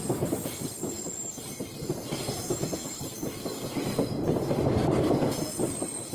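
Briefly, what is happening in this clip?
Loaded Koki container wagons of a freight train rolling past: a steady rumble of wheels on rail, rhythmic clacking over rail joints, and a high-pitched wheel squeal that comes and goes.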